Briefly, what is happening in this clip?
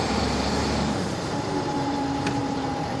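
Cummins ISC inline-six diesel of a 1999 NovaBus RTS transit bus, heard inside the bus, idling with a steady drone.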